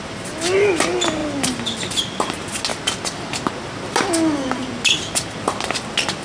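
Tennis ball struck hard by a racket, on a serve about half a second in and on a forehand about three and a half seconds in, each hit with a falling vocal grunt from the hitter. Between them come fainter pocks of the ball bouncing and being returned from the far end of the court.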